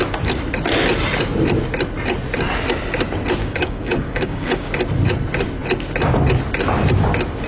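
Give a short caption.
Clock ticking in a fast, even rhythm, with a few louder clicks standing out now and then.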